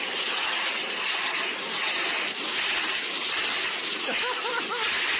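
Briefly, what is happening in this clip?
Pet blow dryer running steadily with a loud rushing hiss of air.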